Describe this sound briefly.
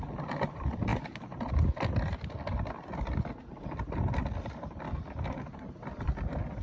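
Wheels of a ride-on toy police car rolling over rough concrete, a steady rumble with scattered knocks and clicks.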